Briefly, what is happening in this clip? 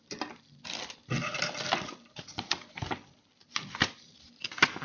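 Thin clear plastic packaging bag crinkling and rustling in irregular bursts as it is handled and pulled off, with short pauses between handfuls.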